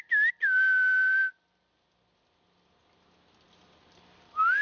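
A person whistling a call to summon free-range ducks: a rising note, two quick dipping notes and a long held note, then a pause of about three seconds before the same call starts again near the end.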